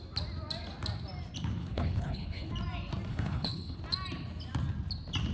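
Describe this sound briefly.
Basketball game play: the ball bouncing on a hardwood gym floor in frequent sharp knocks, mixed with voices calling out in the gym.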